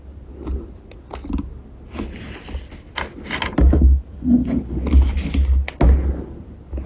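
Handling noises: scattered light clicks, two short scraping sounds and three sharp knocks about three and a half, five and a half and six and a half seconds in.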